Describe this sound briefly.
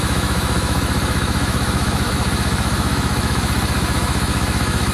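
An engine running steadily, a low, even drone.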